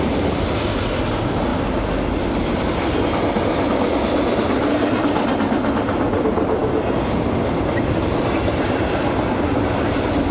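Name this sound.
freight train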